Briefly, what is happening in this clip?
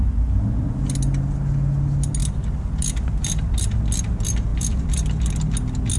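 Hand ratchet wrench clicking as bolts on a 1G alternator are worked during its removal.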